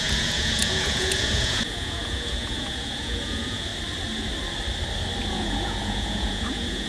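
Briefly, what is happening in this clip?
Steady, high-pitched insect chorus droning without a break.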